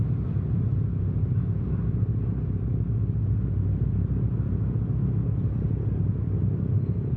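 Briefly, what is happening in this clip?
A boat engine running in a steady low rumble, with no distinct events.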